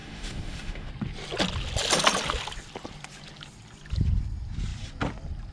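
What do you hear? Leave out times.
Small fishing boat on the river: a steady low rumble of the boat and water.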